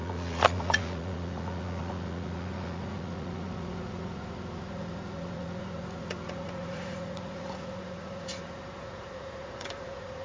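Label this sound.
car engine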